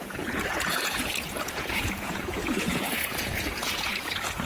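Water splashing and sloshing from a double-bladed paddle working the sea beside an inflatable boat, over a steady wash of wind and choppy water.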